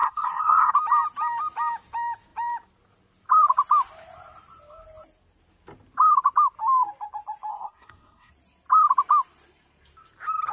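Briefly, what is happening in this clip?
Zebra dove (perkutut) cooing.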